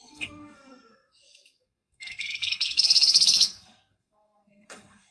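Caged flamboyan bird, a small brown babbler, giving a loud, very fast rattling trill of tightly packed high notes for about a second and a half, after a few softer calls.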